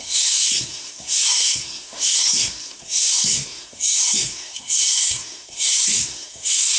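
Hand balloon pump worked in steady strokes, each a breathy hiss of air, about one a second, some with a short squeak falling in pitch.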